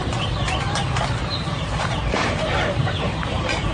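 Chickens clucking softly as they forage, over a steady low background rumble, with one short sharp sound a little over two seconds in.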